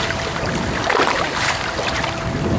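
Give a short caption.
Water splashing as a hooked fish is hauled up out of the sea alongside the boat, over steady wind and sea noise.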